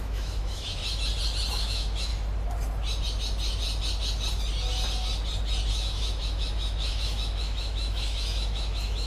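Birds chirping rapidly and continuously in a high register, pausing briefly about two seconds in. Under it, soft scrapes of a trowel turning damp potting soil.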